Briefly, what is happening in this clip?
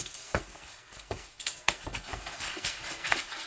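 Cardboard box flaps being opened and a foam packing sheet lifted out. The result is an irregular run of cardboard scrapes, knocks and rustles.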